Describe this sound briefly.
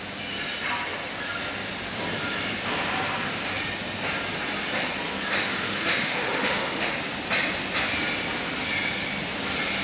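Factory workshop noise.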